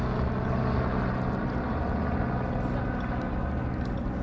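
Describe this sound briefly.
Motorboat engine running steadily, a low, even drone.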